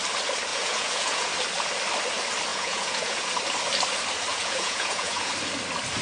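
Shallow hill stream trickling steadily over stones, with light splashing as a hiker scoops the water by hand.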